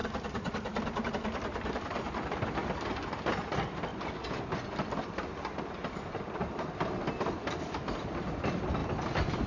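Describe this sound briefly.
Narrow-gauge steam locomotives. First a train rolls over pointwork with irregular clicks and clatter.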